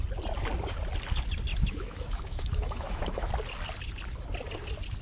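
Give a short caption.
Kayak paddling with a double-bladed paddle: the blades dip and pull through calm water in repeated strokes, with splashes and drips, over a steady low rumble.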